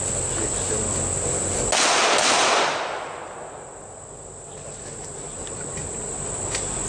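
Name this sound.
gunshot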